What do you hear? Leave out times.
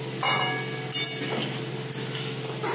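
Metal spatula scraping and clinking against a kadai (wok) in irregular strokes as fried potato chunks are lifted out of hot oil, with a light sizzle of the oil. A steady low hum runs underneath.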